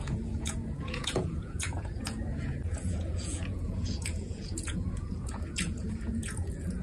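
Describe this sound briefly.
Close-miked chewing and wet mouth sounds of a person eating rice and tomato stew with cow foot by hand: soft smacks and frequent small clicks.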